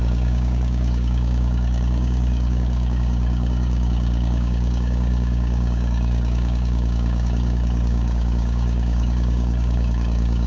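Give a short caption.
A Dynahoe backhoe's newly installed engine running at a steady speed.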